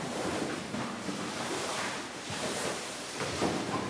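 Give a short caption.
Stiff fabric of a portable smoke-blocker curtain being pulled off a door frame.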